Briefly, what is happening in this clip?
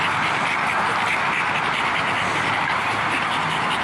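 French bulldog snuffling and breathing noisily as it noses and paws at a ball in grass, with steady scratchy rustling and many small clicks.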